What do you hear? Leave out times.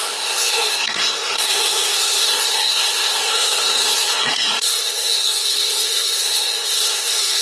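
Hitachi combination woodworking machine: first its table saw runs with a steady hum as a board is ripped along the fence, with a few sharp clicks.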